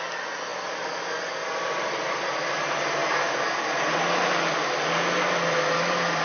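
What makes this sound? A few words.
jeep engine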